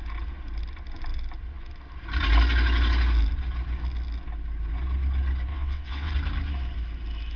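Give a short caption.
Full-size truck driving on a dirt trail.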